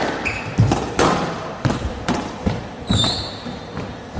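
A squash rally: the ball is struck by rackets and hits the court walls in a series of sharp knocks, roughly one every half second to second, with the short high squeak of court shoes twice.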